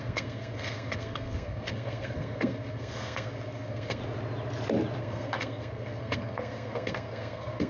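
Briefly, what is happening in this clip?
Wooden pestle pounding boiled cassava and plantain into fufu in a wooden mortar.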